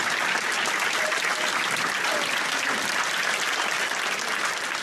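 Large seated audience applauding, many hands clapping at once, the clapping easing off slightly toward the end.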